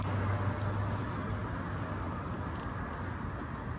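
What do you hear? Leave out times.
Road traffic noise: a passing car's sound fading away steadily, with a low engine hum underneath.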